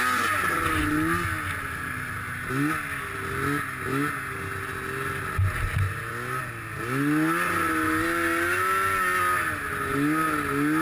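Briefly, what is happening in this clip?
Snowmobile engine revving up and down in short throttle surges through deep powder.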